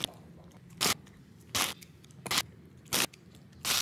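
A Pomeranian chewing a piece of cheese taken from the hand: about six short crunching chews, evenly spaced about two-thirds of a second apart.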